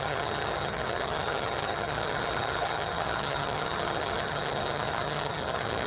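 Twin-turbine Eurocopter EC135 helicopter running on the ground at close range with its rotors turning: a steady, loud turbine whine over the rotor noise, with rotor wash buffeting the microphone.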